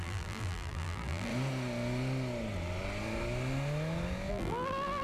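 BMW S1000RR's inline-four engine pulling away hard from a standstill. The revs are held low at first, then climb, drop at a gear change about two and a half seconds in, and climb again into high sweeping revs near the end.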